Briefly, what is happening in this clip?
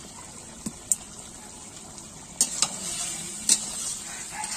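Chicken pieces sizzling as they fry in a black wok, stirred with a spatula that scrapes and clinks against the pan in many sharp, irregular clicks.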